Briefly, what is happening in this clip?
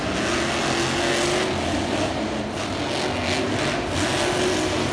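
Several monster trucks' supercharged V8 engines running and revving at once, loud and continuous, the pitch rising and falling as the trucks drive around the dirt floor.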